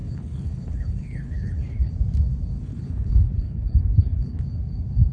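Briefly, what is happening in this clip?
A steady, fast-pulsing insect trill.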